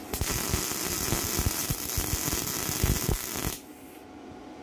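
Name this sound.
welder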